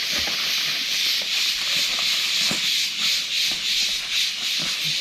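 Forest insects buzzing in a steady high hiss that pulses about three times a second, with faint rustling and snapping of footsteps through undergrowth.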